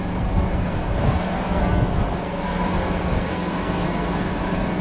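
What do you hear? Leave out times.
An engine idling steadily, a constant hum with low rumbling underneath.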